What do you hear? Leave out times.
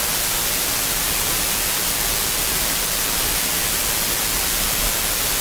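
Steady static hiss, strongest in the high frequencies.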